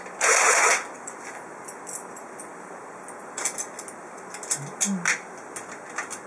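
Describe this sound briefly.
Small metal DIN-rail end stops clicking and rattling as they are handled and fitted onto the rails, in scattered short bursts.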